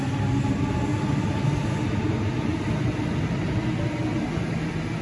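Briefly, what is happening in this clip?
Sydney Trains double-deck electric train running through an enclosed station platform: a loud, steady rumble of wheels on rail with a steady hum.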